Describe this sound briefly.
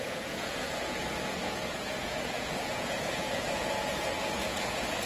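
Electric model trains running on metal track.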